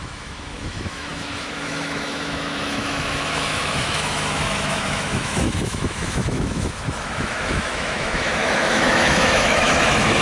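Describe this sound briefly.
Boeing 737 jet engines running at low power as the airliner rolls past after landing.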